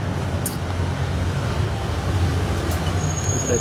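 Low, steady outdoor rumble, growing a little louder toward the middle, with a man's voice starting right at the end.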